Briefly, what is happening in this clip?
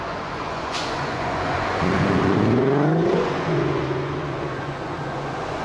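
Volkswagen Passat CC accelerating past in street traffic.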